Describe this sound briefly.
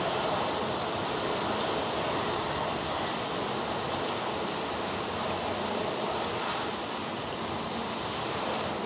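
Steady outdoor weather noise of rain and wind over the sea with surf.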